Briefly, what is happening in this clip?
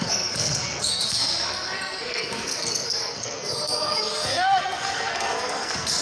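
Indoor basketball game sounds echoing in a large gym: a basketball bouncing on the hardwood floor, voices calling out, and sneakers squeaking.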